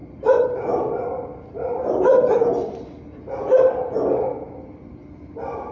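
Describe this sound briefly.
Shelter dogs barking repeatedly in the kennels.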